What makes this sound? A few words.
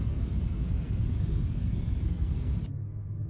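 car wash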